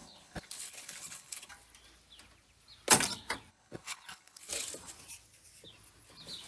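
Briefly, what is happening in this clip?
A few sharp clicks and snaps.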